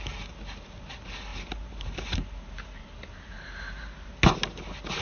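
Room tone with a steady low hum, a few faint clicks, and one sharp knock near the end.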